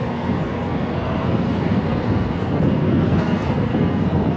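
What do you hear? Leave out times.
Steady low rumble of a large container ship under way, with irregular gusts of wind buffeting the microphone.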